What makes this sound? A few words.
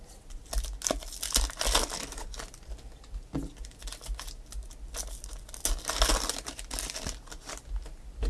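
card pack wrapper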